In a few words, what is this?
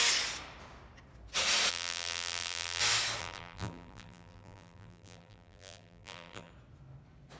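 cordless ratchet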